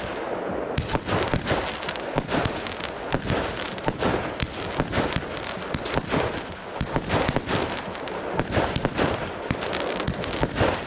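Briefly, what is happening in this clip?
Fireworks display: a fast, dense string of sharp bangs from bursting aerial shells, with crackling between them.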